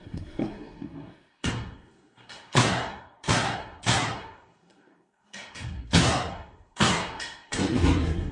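A series of about eight loud knocks and thuds on wood, each sudden with a short echoing tail, coming unevenly every half second to a second or so.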